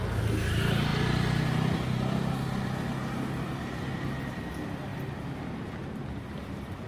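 A motor vehicle passing on a wet city street: its engine hum and tyre hiss swell about half a second in and fade away over the next few seconds, over a steady hiss of light rain. A sharp click comes right at the start.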